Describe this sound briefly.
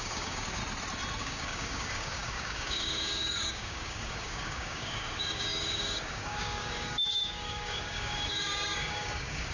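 Dense city traffic rumbling at crawling pace.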